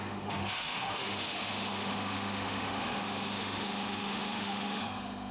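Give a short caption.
Grain weighing and packing machine running: a steady electric hum with the hiss of grain pouring down the steel funnel into a bag.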